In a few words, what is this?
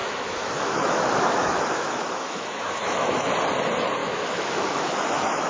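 ocean waves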